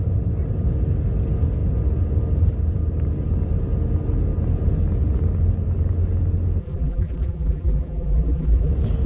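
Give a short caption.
Airbus A320 heard from inside the cabin over the wing during its takeoff run.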